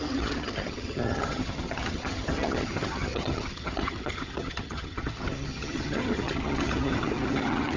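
Mountain bike rolling fast down a dirt trail, heard from the rider: steady tyre and ground rumble with sharp rattles and clicks from the bike over bumps, thickest about three to four seconds in. The rumble grows louder toward the end as speed builds.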